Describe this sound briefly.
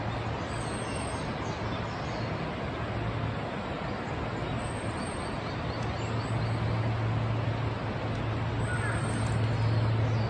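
Outdoor ambience.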